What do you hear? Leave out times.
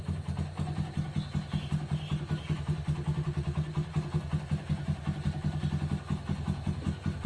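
Honda CB100's single-cylinder four-stroke engine idling steadily with an even, pulsing beat.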